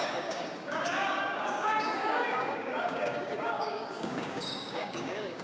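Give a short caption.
Basketball dribbled and bounced on a hardwood gym floor during a youth game, with indistinct voices of players and spectators echoing in the large gym.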